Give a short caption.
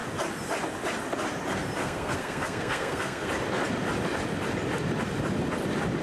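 Railway carriage running along the line, its wheels clicking over the rail joints in a steady rhythm, heard through an open carriage window.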